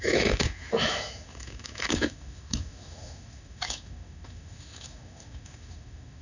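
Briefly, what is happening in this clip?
Knife blade shaving a piece of dry wood.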